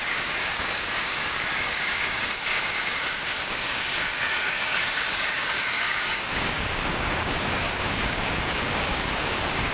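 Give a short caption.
CNC cutting torch cutting through thick steel plate: a loud, steady hiss.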